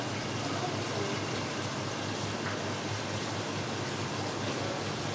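Steady rush of water circulating through an aquarium's filtration and aeration, with a faint low hum under it.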